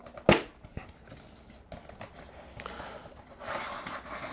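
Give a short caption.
Cardboard product box being handled and opened.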